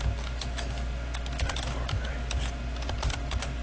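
Computer keyboard keys clicking as a short word is typed: a run of separate keystrokes with one louder click about three seconds in, over a low steady hum.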